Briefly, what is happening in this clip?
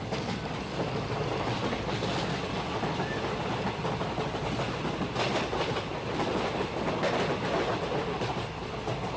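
Toy trains running on a plastic track layout: a steady noisy clatter from motors and wheels, with a few sharp clicks here and there.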